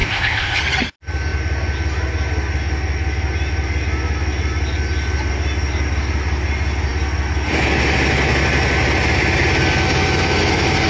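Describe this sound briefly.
Narrow-gauge toy train running slowly alongside a station platform: a steady low rumble of the train.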